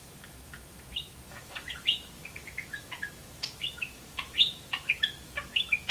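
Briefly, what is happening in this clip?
Budgerigar chirping in a quick, continuous stream of short calls, with several sharper, louder chirps scattered through.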